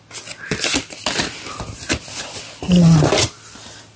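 Paper and card packaging being handled, several short sharp crackles as the cards are shuffled. A brief voice sound about three seconds in.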